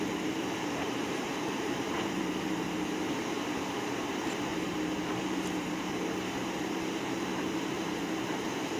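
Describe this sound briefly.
JCB backhoe loader's diesel engine running steadily under load as the backhoe arm works.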